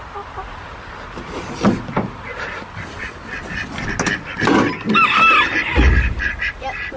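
Poultry in the yard giving two short calls just after the middle, over scattered small clicks of handling. Two sharp wooden knocks, about four and a half seconds in and near the end, come from the hinged wooden lid of the nest box being handled and opened.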